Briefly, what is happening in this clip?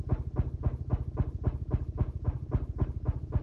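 Large vertical Fairbanks-Morse stationary engine running: first a dense, steady din heard close to the engine.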